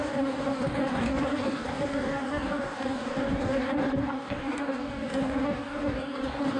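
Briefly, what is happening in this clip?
Africanized honeybees buzzing around an opened hive: a dense, steady drone.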